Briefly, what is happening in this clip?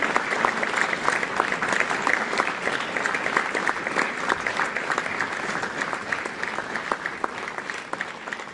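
Audience applauding.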